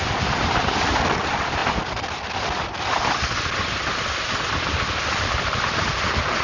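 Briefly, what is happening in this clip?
Steady rushing noise of wind and road from a vehicle driving along a paved road.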